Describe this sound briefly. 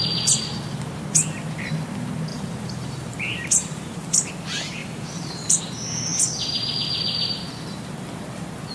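Birds chirping.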